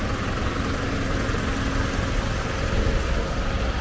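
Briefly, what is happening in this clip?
Road traffic: vehicles running on the street alongside, a steady low rumble with a faint engine hum.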